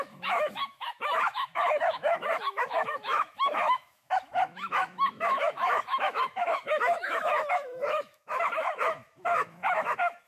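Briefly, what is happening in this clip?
Several small dogs barking excitedly at a young snake on the ground: rapid, high barks that come almost without a break.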